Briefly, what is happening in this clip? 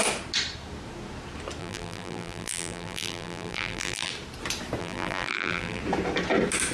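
A few clicks and knocks of tools being handled.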